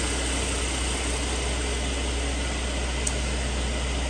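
Steady low hum under an even hiss, unchanging throughout, with a faint tick about three seconds in.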